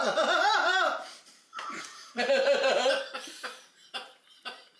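A small group of people laughing: a loud, drawn-out laugh in the first second, another burst of laughter about two and a half seconds in, then quieter chuckles and snickers.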